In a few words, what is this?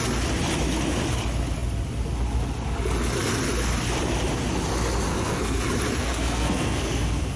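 waves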